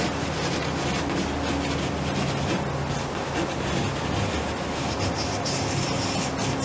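Water-soluble wax crayon scratching faintly across a canvas in a series of short strokes as lines are sketched.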